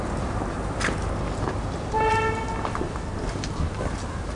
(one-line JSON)
{"title": "Berlin: Vermessungspunkt Friedelstraße / Maybachufer - Klangvermessung Kreuzkölln ::: 31.10.2013 ::: 23:50", "date": "2013-10-31 23:50:00", "latitude": "52.49", "longitude": "13.43", "altitude": "39", "timezone": "Europe/Berlin"}